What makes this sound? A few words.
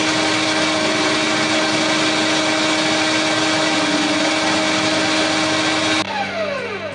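stand mixer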